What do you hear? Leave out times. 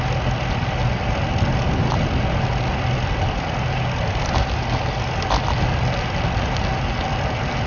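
Steady wind rush on the microphone and tyre noise from a road bike riding along, with a few sharp knocks.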